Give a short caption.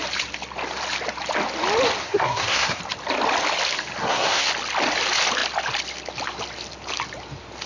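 Feet wading through floodwater.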